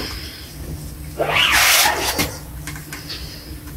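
A glue tube's nozzle scraping along the groove of a fencing foil blade: a short rasping hiss about one and a half seconds in, swelling for about half a second and ending with a couple of small clicks.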